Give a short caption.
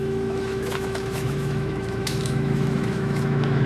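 Bacon-grease and flour roux sizzling faintly in a cast-iron skillet on low heat, with a few light clicks of a wire whisk against the pan, over a steady hum.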